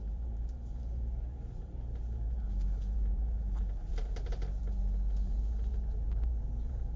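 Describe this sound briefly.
Double-decker bus engine running under way, heard inside the bus.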